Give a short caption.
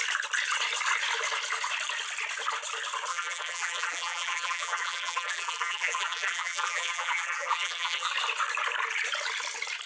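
A spray bottle being sprayed very rapidly close to the microphone.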